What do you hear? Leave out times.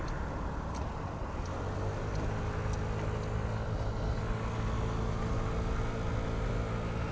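Honda Ruckus scooter on the move.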